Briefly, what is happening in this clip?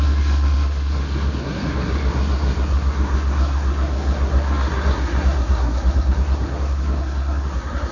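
Toll-road traffic passing: trucks, buses and cars driving on wet asphalt, a steady tyre hiss over a low engine rumble.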